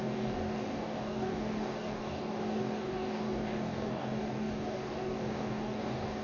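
Steady low hum and hiss of room tone, with a few faint constant low tones underneath; nothing starts or stops.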